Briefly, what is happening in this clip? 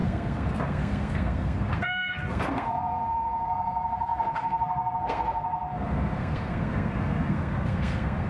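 Kitakyushu Monorail car running, a steady rumble of the rubber-tyred straddle-beam train.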